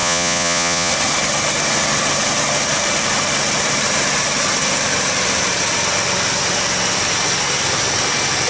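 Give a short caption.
Mudd Ox amphibious tracked ATV running at a steady, unchanging engine note while its Adair tracks churn through flood water and mud.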